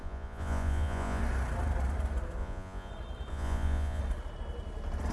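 Bajaj Platina 110's 115.45 cc single-cylinder four-stroke engine running, heard close up at its stock exhaust, a plain note that is not crisp. The level dips a little midway and picks up again near the end.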